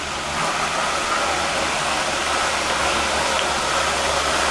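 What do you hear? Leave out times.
Lada Niva 4x4's engine running as it wades up a flooded stream, with water rushing and splashing around its wheels and body. Both grow louder as it comes closer.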